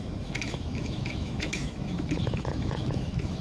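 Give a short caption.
Screwdriver working the screws on the metal end cap of an electric fan motor: a few scattered metallic clicks.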